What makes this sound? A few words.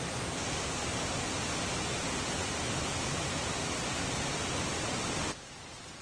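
stream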